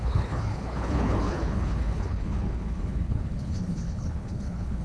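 Large diesel truck engine running, a steady low rumble.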